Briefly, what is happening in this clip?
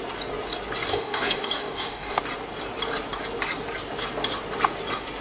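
A teaspoon tapping and scraping against a ceramic plate while ground red pepper is tipped off it into a pan of breadcrumbs, with light scattered ticks and a few sharper clinks.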